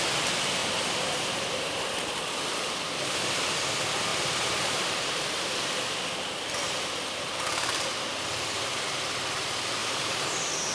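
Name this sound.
go-kart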